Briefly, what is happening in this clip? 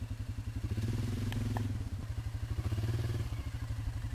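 Quad bike (ATV) engine climbing a steep sand bank, revving up and down in repeated surges as the wheels spin in the sand.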